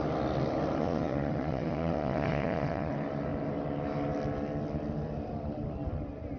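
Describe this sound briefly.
Small engines of several minimidget dirt-track race cars running together at speed.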